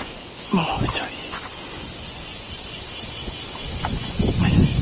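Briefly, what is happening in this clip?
A steady, high, buzzing chorus of summer insects.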